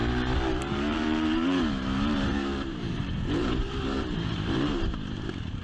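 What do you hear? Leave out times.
BHR 300 R motocross bike engine, heard from on board, revving up and falling back again and again as the bike is ridden round the track.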